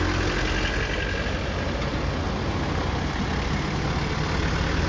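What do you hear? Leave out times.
A column of military trucks and light utility vehicles driving past one after another on wet pavement. Engines run low and steady, and tyre noise swells as each vehicle goes by.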